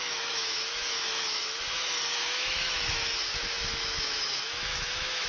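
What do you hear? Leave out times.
Electric angle grinder with an abrasive disc grinding the steel of an 18-inch Bahco adjustable wrench held in a vise. The motor's whine keeps dipping and recovering in pitch as the disc is pressed onto the metal and eased off, over a continuous grinding hiss.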